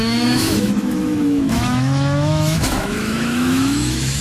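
A vehicle engine revving hard through the gears: its pitch climbs, drops at a shift about 1.5 s in and again near 3 s, then climbs again each time.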